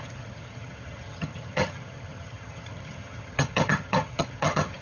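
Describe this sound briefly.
Metal binder clips clicking as they are opened and knocking as they are set down on the board of a paper trimmer while the clipped paper pad is handled. About twenty short, sharp clicks and taps.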